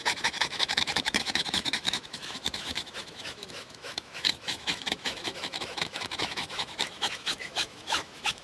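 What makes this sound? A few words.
knife scraping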